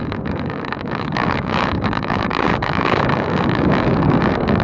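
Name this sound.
wind noise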